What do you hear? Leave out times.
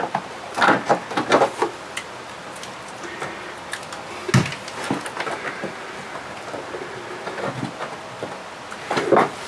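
Rotted wood being pried and pulled out of a wooden boat's deck framing by hand and with a screwdriver: scattered cracks, knocks and scraping.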